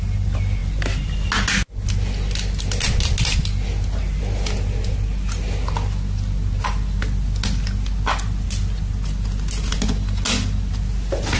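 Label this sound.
electric motor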